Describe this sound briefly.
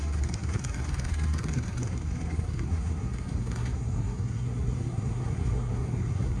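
Twin PW127 turboprop engines and propellers of an ATR 72 running steadily in flight, heard from inside the aircraft as a loud, even low drone with a faint high whine over it.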